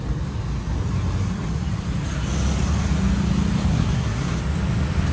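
KAI CC 203 diesel-electric locomotive running steadily as it pulls away into the station, a continuous low rumble.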